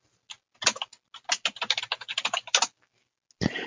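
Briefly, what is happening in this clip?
Computer keyboard keys being pressed: a few single keystrokes.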